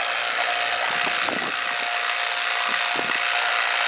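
Refrigeration vacuum pump running steadily, evacuating the refrigerant lines and coil of a newly installed air-conditioning system. A couple of soft bumps about one and a half and three seconds in.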